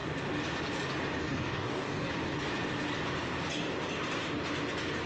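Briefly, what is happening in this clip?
An Indian Railways goods train of covered steel wagons running past at speed.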